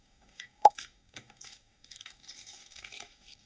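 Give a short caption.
Water poured from a plastic gallon jug into a small spray bottle.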